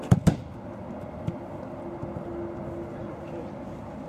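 A football struck hard in a shot-speed test: two sharp thuds a fraction of a second apart, the boot hitting the ball and then the ball hitting the inflatable goal.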